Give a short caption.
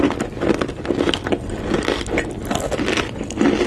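Close-miked eating: biting, crunching and chewing chocolate snacks.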